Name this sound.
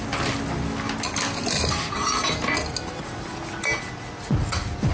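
silver scrap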